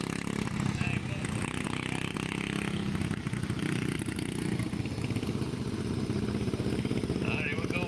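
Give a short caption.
Several modified-flathead dirt-track karts running on the track, their small engines droning continuously. The pitch shifts as the karts lap.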